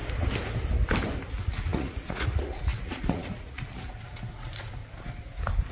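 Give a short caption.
Horse's hooves clopping at a walk on a dirt path, irregular soft steps, over a low rumble.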